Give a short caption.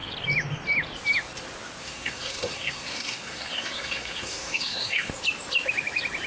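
Songbirds chirping and trilling, many short overlapping calls and rapid trills, over a faint steady hiss.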